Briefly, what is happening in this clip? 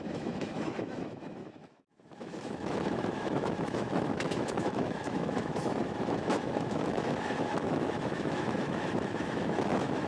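Train running noise, with wheels rumbling and clattering on the rails.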